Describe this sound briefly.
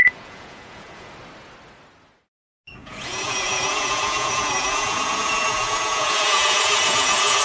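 Electric drive motors and gearboxes of an RC-converted Bruder Caterpillar D11 model bulldozer whining as it drives, the pitch shifting with speed. It stops and starts again several times.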